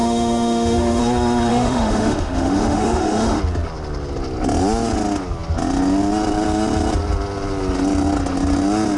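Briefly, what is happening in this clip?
Small dirt bike engine revving up and falling back again and again as the rider works the throttle and gears.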